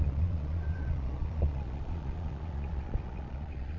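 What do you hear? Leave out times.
Large diesel trucks with custom art-truck decoration idling and driving slowly past, a steady low engine rumble.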